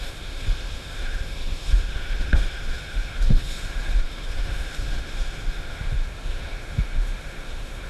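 A hose-fed scrubbing brush working over wet wooden decking, with water running through it and a low rumble of handling and wind on the microphone. Two sharp knocks stand out about two and a half and three and a half seconds in.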